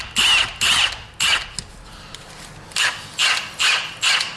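Impact wrench fired in short bursts, about two a second: four bursts, a pause, then four more. It is pulling a new wheel stud into the hub through a spare lug nut. The stud stops drawing in because the lug nut bottoms out on the stud's threads before the stud is seated.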